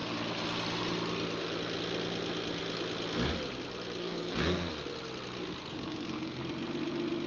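1968 Triumph GT6's two-litre straight-six idling while it warms up, with two quick blips of the throttle about three and four and a half seconds in.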